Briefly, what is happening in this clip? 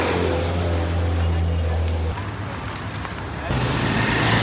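Street traffic: car engines running nearby, with a steady low engine hum over a loud wash of road noise.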